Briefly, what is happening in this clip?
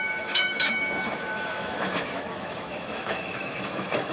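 An electric trolley car running past over the rails.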